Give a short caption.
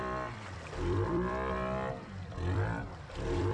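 ATV engine revving up and down over and over.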